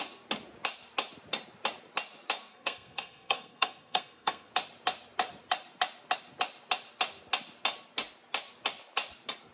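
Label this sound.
hammer on metal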